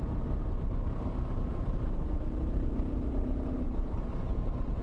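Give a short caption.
A motorcycle riding at road speed, heard through a microphone inside the rider's helmet.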